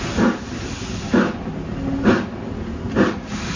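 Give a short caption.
Steam locomotive pulling away with its train.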